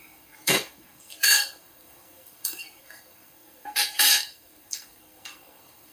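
Metal spoon and fork clinking against a large metal serving tray: several short, sharp clinks, two about a second apart early and two close together about four seconds in.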